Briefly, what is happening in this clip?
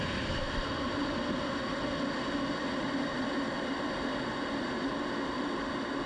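Steady rushing hiss of air streaming past a high-power rocket's airframe in fast flight. The sound switches abruptly several times between a plain hiss and a hiss carrying steady whistling tones.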